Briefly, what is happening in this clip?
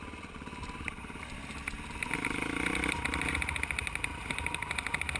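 Honda dirt bike's engine running on a steep single-track trail, rising and falling with the throttle.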